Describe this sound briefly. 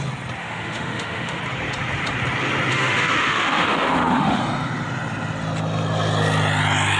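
A car passes close by.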